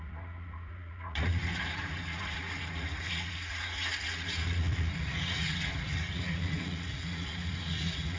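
Water-jet cutter switching on about one and a half seconds in: a steady low hum from the machine gives way suddenly to a loud, continuous rushing hiss as the high-pressure jet pierces and cuts a 5 mm wood sheet, spraying into the catcher tank below.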